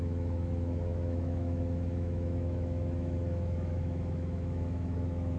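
Single-engine Cessna's piston engine and propeller droning steadily in flight, heard from inside the cabin as a strong, even low hum with several steady tones above it.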